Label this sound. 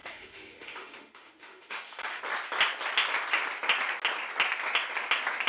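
applause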